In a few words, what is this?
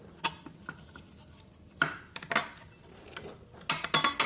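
power tool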